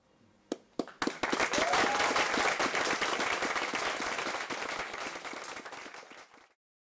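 Theater audience applauding: a few scattered claps about half a second in, quickly swelling into full applause with one rising whoop, then slowly thinning before the sound cuts off suddenly near the end.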